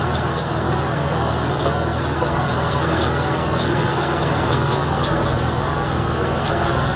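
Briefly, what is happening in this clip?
Baby chicks peeping: many short, high chirps, each falling in pitch, coming irregularly over a steady background hiss.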